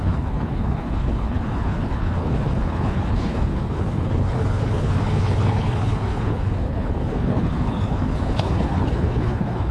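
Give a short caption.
Steady road traffic, cars and buses driving over cobblestones with a continuous low rumble of tyres and engines.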